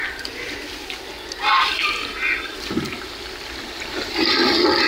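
A few faint knocks and handling sounds, then from about four seconds in a wooden spoon stirring a thick, wet masala simmering in a steel pot, with a sloshing sizzle.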